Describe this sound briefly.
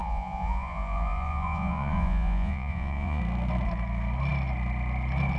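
Honda Shadow cruiser's V-twin engine running under way in city traffic.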